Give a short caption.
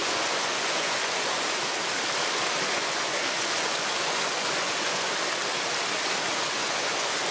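Mountain creek water pouring over a boulder into a small chute, a steady rushing and splashing.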